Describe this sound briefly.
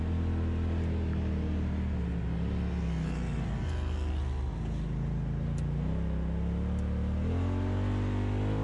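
Off-road vehicle engine running under load, its pitch rising and falling several times as the throttle is opened and eased off.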